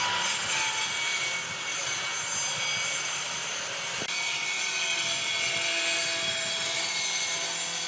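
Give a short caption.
Electric power tool working wood.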